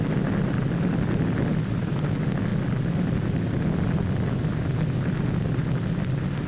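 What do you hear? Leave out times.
Roar of an atomic bomb blast on the film soundtrack.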